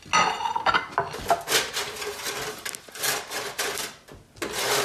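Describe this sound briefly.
Metal spatula scraping under baked chicken breasts on a flat metal baking pan and clattering against the pan and plates.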